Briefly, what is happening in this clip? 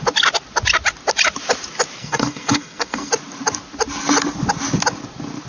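Female chukar partridge (chakor) calling.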